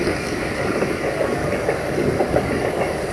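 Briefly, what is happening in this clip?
Steady low rumble of a passenger train moving away down the track, with a few faint clicks from its wheels.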